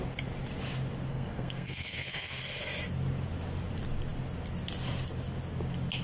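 Sparse small clicks of a diamond-painting drill pen setting resin drills onto the canvas, with a rustling rattle lasting about a second, one and a half seconds in, over a low steady hum.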